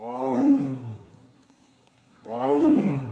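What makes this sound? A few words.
tiger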